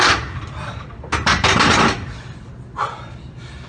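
Heavy 100 lb hex dumbbells set down at the end of a set, clanking: a sharp clatter at the start and another cluster of knocks about one and a half seconds in.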